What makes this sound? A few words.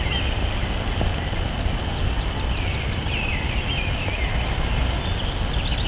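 wild turkey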